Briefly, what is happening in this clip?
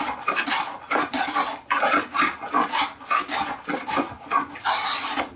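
Hand plane shaving wood: separate strokes with short pauses between them.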